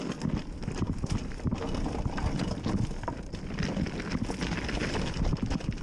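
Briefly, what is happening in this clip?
Mountain bike on a downhill trail.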